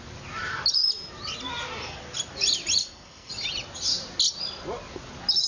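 Lorikeets and lories calling: a string of short, sharp, high-pitched screeches and chirps, several overlapping, with louder ones about half a second in and near the end.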